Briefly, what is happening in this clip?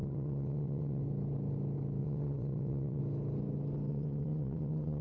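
Motorcycle engine running at a steady pitch under way.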